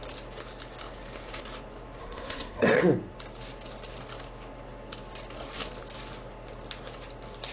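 Thin Bible pages being leafed through and turned, a run of quick papery rustles and flicks, with one louder short sound falling in pitch about two and a half seconds in.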